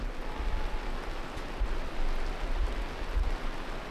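Steady rain falling on a caravan's fabric awning, an even hiss with an uneven low rumble underneath.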